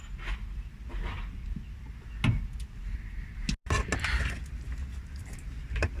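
Scattered clicks, clinks and knocks from hand tools and plastic trim being handled inside a car's stripped interior, with one louder knock about two seconds in.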